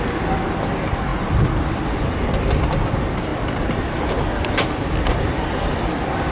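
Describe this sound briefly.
Boeing KC-46A Pegasus tanker's twin turbofan engines running at low taxi power, heard from a distance as a steady low rumble with a few faint clicks.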